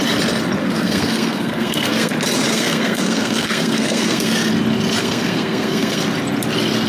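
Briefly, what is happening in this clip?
Garbage truck engine running steadily down the street, a low hum under outdoor street noise.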